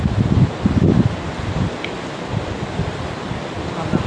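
Wind buffeting the microphone in irregular low gusts, strongest in the first second or so, then settling to a fainter steady rush.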